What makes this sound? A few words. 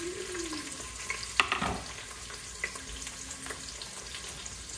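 frying onion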